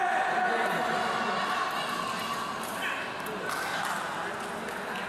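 Voices of players and onlookers in a sports hall: a drawn-out shouted call in the first second, then mixed chatter, with a few short sharp knocks about halfway through.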